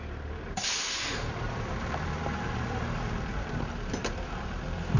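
A heavy vehicle's engine idling with a steady low rumble, and a short, sharp hiss of air brakes releasing about a second in; a single knock near the end.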